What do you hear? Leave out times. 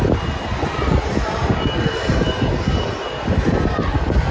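Wind buffeting the microphone.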